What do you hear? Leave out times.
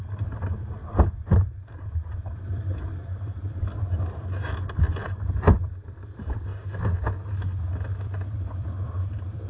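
Quad ATV engines idling in a steady low drone, with scattered sharp knocks and clatter.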